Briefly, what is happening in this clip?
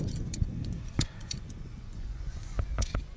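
Climbing hardware clinking: carabiners and quickdraws on a harness rack knocking against each other in a handful of sharp clicks, over a steady low rumble.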